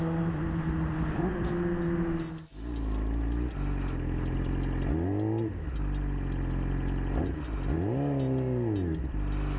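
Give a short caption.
2020 Yamaha R6 inline-four with an Akrapovic full exhaust, running at a steady engine speed under wind noise while cruising.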